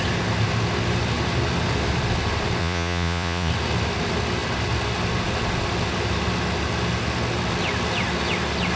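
A steady low engine hum runs without change, with a few faint bird chirps now and then.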